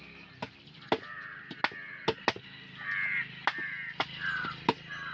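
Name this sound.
crow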